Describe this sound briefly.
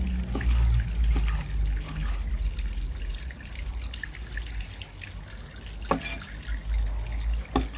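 A cleaver chopping red bell pepper on a wooden cutting board: a few scattered cuts.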